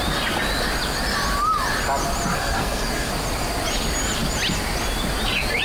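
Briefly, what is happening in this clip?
Several birds calling.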